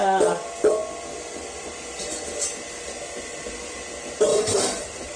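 Stand mixer motor running on low, beating eggs into creamed butter and sugar for a cake batter. Over it come a few short louder sounds: one at the very start, a knock about a second in, and a clatter about four and a half seconds in.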